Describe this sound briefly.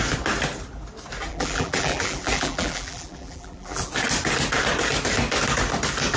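A deck of tarot cards being shuffled by hand: quick, light clicks and flicks of the cards against each other.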